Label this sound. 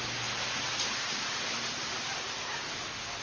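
waterfall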